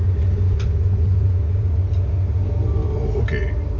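A steady low rumble with no words over it, and a faint, brief voice near the end.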